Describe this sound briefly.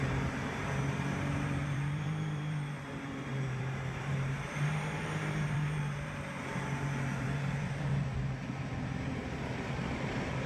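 Jet boat's 230 hp engine running steadily at speed, its note rising and falling slightly now and then, with wind and water rushing past the hull.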